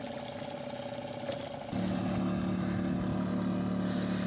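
Small outboard motor on an inflatable dinghy running: a quiet idle with a faint regular pulse, then a louder, steady engine hum from about two seconds in.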